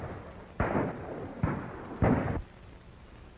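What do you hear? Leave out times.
Gunfire in a shootout.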